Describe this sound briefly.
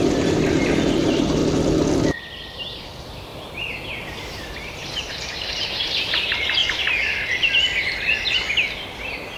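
Birds chirping and calling over faint background noise. The background changes abruptly a few times.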